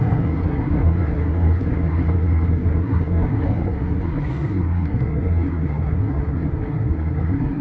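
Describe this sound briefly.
Steady low rumble of a moving road vehicle's engine and tyres.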